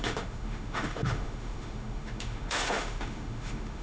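Hands handling trading cards on a table: a single sharp knock about a second in, then a short sliding rustle near the three-second mark.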